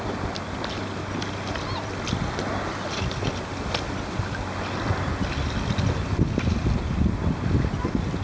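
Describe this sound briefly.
Steady low hum of a boat's motor over rushing water and wind on the microphone.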